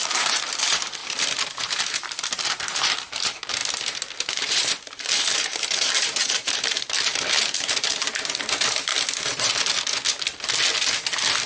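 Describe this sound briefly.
Thin white wrapping paper rustling and crinkling as a parcel is unfolded and pulled open by hand.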